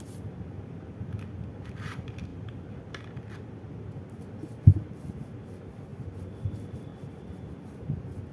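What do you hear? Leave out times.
Wax crayon rubbing and scratching on paper in short, uneven strokes while a drawing is shaded.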